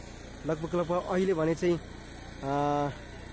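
A man's voice talking, then a held "uhh" about two and a half seconds in, over a faint steady low engine hum.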